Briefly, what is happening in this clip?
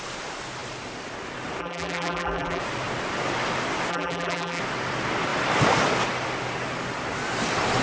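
Ocean surf.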